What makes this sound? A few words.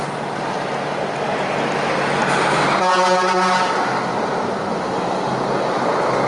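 traffic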